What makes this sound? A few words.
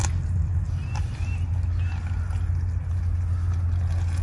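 oil draining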